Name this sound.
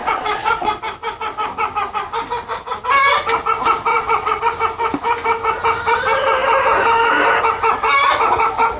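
chicken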